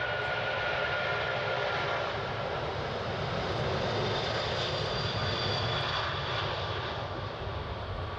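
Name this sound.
jet airliner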